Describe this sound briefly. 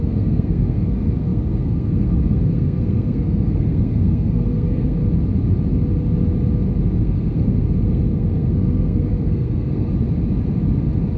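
Steady cabin noise of an Airbus A320-200 descending on approach: rushing airflow and jet engine noise heard from a window seat, with a steady hum running through it.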